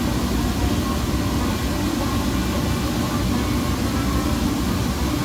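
A steady low mechanical rumble.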